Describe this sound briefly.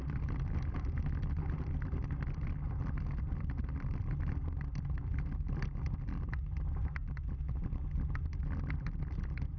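Vehicle driving on a gravel dirt road, heard from a camera on the front bumper: a loud, steady low rumble of wind and road noise, with a constant crackle of small clicks from gravel under the tyres.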